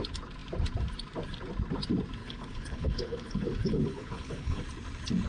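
Water lapping and knocking against the hull of a small outboard boat in uneven low thumps, with light wind on the microphone and scattered faint clicks.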